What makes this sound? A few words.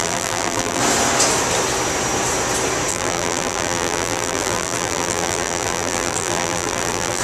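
room tone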